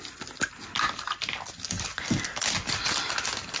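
Resin diamond-painting drills tipped from a plastic funnel tray into a small plastic container: light scattered clicks and plastic rustling, with one sharper click about a second in.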